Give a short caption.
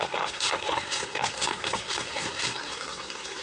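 Stone roller crushing dry-roasted cumin, black pepper and coriander seeds on a carved stone grinding slab (shil-nora).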